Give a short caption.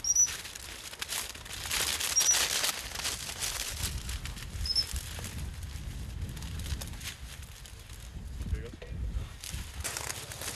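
Wind rumbling on the microphone in open farmland.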